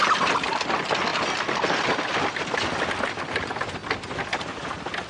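Horse-drawn wooden farm wagon pulling away: its spoked wheels crunch and rattle over gravelly ground, with the horse's hooves clopping among many small irregular clicks. The noise slowly fades as the wagon moves off.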